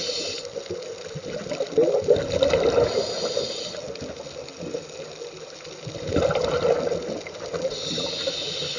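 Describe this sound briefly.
Scuba diver breathing through a regulator underwater.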